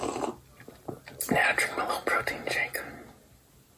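A person gulping down a thick shake from a cup: breathy mouth and throat sounds with a run of short wet clicks in the middle, fading near the end.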